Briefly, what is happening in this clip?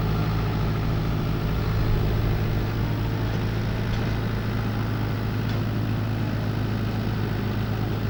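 Kubota M7950 tractor's diesel engine running steadily, with no revving, as it slowly pulls a two-axle trailer.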